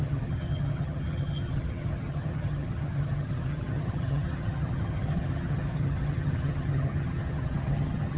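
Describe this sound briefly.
Steady city street traffic.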